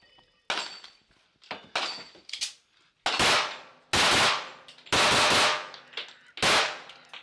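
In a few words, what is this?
gunfire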